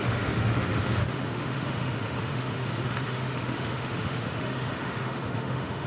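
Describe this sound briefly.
Pot of rice, vegetables and broth boiling hard, bubbling steadily, with a steady low hum underneath.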